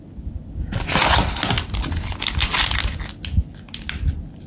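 Trading card pack wrappers crinkling in irregular bursts as they are handled and opened, starting about a second in.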